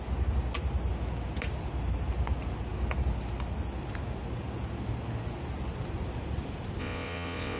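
Short high-pitched chirps repeating at uneven intervals, about one a second, from a small unseen creature. A sharp knock sounds about one and a half seconds in, with a few fainter ticks.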